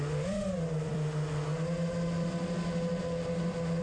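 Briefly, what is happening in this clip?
A drone's electric motors and propellers whining, heard from the drone's own on-board camera.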